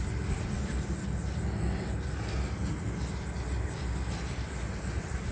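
Outdoor ambience: a steady low rumble with a faint, steady high insect drone, and no distinct event.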